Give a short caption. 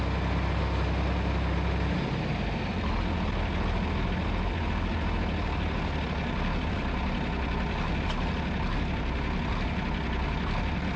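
Farm tractor engine running steadily.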